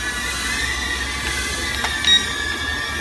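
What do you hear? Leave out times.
Mini FPV nano quadcopter's small propellers whining while it hovers, the pitch wavering slowly up and down as the motors adjust, with a few short high blips.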